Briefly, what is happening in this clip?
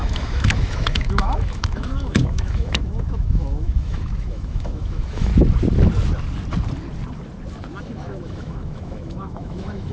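Wind buffeting the microphone on an open boat, a steady low rumble.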